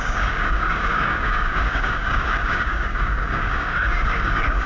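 Wind buffeting the microphone, a steady rumbling rush with a constant hiss on top.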